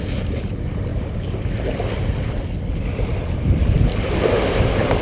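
Wind rumbling on the microphone over small waves washing onto the beach.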